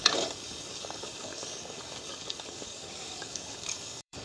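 Tomato-onion masala bubbling and sizzling in oil in a steel pot as cut okra is tipped in, with a few light knocks of the pieces landing near the start. The sound drops out for a moment near the end.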